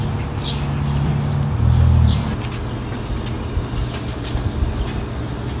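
Outdoor ambience with a steady low rumble, two faint bird chirps about half a second in, and a few light clicks later on as jalapeño peppers are moved about on the grill's metal grate.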